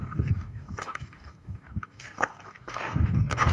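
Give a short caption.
Shallow water sloshing and gurgling around steps and hands on a sandy tidal flat.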